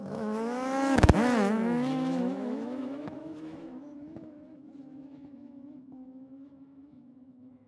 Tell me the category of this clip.
Soundscapes > Other